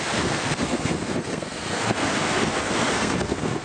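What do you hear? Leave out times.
Strong wind buffeting the microphone over the rush of rough sea waves, the noise swelling and easing in gusts.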